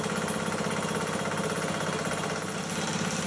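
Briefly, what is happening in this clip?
Antique 35mm film projector mechanism running at full speed with no film in, a steady rapid mechanical clatter.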